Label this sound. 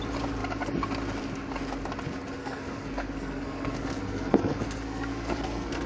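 car engine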